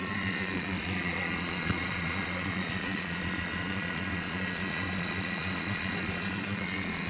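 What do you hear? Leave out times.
Steady low machine hum with a faint constant high-pitched whine running alongside it, with no distinct events.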